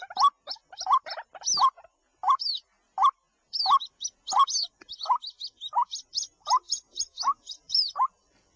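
White-breasted waterhen chicks calling for their mother hen: a quick run of short peeping calls, about two a second, with higher curving chirps over them, broken by one brief pause near the end.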